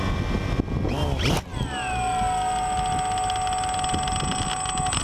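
Small quadcopter drone's electric motors whining, picked up on the drone's own camera with prop wash rumbling on the microphone. The whine rises to a brief loud burst of noise about one and a half seconds in, then falls and holds steady.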